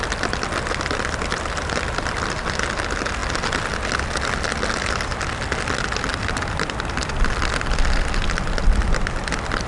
river Drava, Loka - playing with rain drops from umbrella onto surface of water